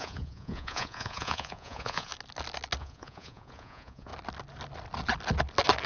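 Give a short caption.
A raw head of green cabbage being pulled apart by hand: crisp leaves and core tear and crack in a run of crackling, crunchy snaps.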